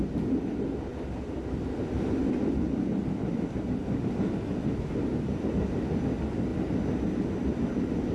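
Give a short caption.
R44 subway car running along the line: a steady rumble of wheels and running gear, heard from on board.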